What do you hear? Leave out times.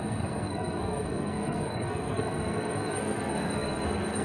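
Stadtbahn light-rail train moving through an underground station.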